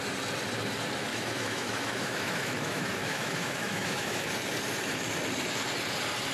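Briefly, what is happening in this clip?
OO scale model trains running around the track: a steady whirr and rattle of the electric locomotives and their wheels on the rails, with a few faint clicks.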